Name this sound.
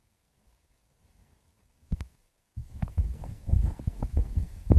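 handling noise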